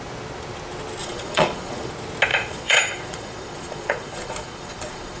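Sharp metallic clicks as a pin spanner turns the stepped spring-preload adjuster on a motorcycle's rear shock absorber from one setting to the next: about five clicks, the loudest about three seconds in.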